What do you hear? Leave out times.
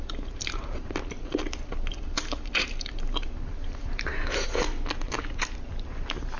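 Close-miked mouth sounds of a person eating saucy food with her fingers: wet chewing, biting and sucking, with many irregular sharp clicks and smacks.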